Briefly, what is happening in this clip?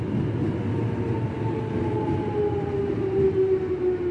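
Jubilee line 1996 Stock Underground train moving along the platform with a steady rumble.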